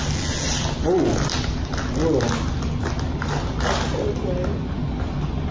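A chip bag being handled, giving a couple of short crinkles, among brief quiet murmurs and laughs.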